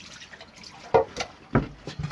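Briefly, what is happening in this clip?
Water poured from a metal pot splashes onto a wet boat deck.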